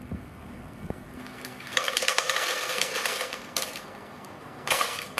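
Cockles in their shells poured into a steel pan of simmering sauce, the shells clattering and clinking against each other and the pan from about one and a half seconds in, with a second run of clinks near the end.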